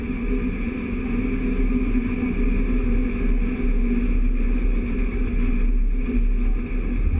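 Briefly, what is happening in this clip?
Steady drone of harvest machinery: a John Deere S-series combine running alongside while its unloading auger pours grain into the grain cart, over the tractor pulling the cart, with a constant low rumble.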